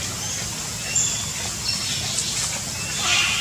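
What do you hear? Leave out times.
Outdoor ambience: birds giving scattered short, high chirps over a steady low rumble.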